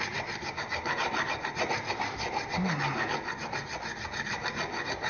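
Half-round hand file rasping back and forth across the cast aluminum of a Harley-Davidson Sportster rocker box, in quick short strokes, several a second.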